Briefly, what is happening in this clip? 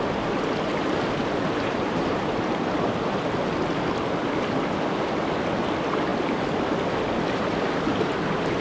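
Small rocky creek flowing over stones, a steady rush of water.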